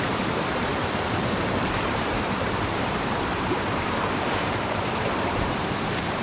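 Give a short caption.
Rushing water spilling over and through a small makeshift rock-and-brush dam in a shallow river.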